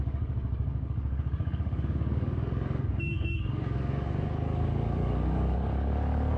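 Motorcycle engine running under way with a fast low pulse, growing a little louder as it goes. A vehicle horn beeps once, briefly, about three seconds in.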